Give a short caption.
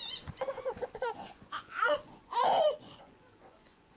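A baby babbling and laughing in short high bursts.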